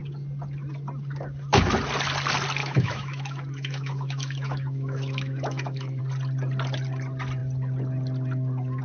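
Steady low hum of a boat's trolling motor slow-trolling. About two seconds in, a loud splash of water lasts about a second as the caught white perch is let go from the hand, followed by a single knock.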